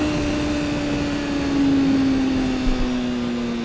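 Honda CBR600F4i's inline-four engine heard onboard, holding a steady note that sinks slowly in pitch as the bike slows, under a constant rush of wind noise.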